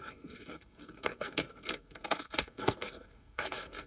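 Scissors cutting through a sheet of paper, a run of faint, short snips with the paper rustling.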